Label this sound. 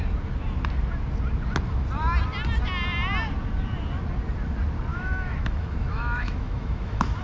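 voices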